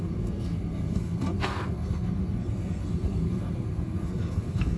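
Steady low rumble of an airliner cabin's air system, with a few short knocks and clatters from the overhead bin as a passenger gets his bag down, about one and a half seconds in and again near the end.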